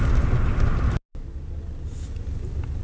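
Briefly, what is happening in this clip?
Steady low rumble of a Scania K400 double-decker coach heard from inside the passenger cabin.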